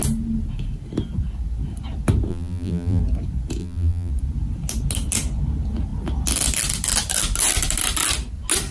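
Small plastic zipper on an L.O.L. Surprise ball's plastic wrapper being unzipped. A few scattered clicks come first, then a burst of rapid crackly ticking about six and a half seconds in that lasts under two seconds, and a sharp click near the end.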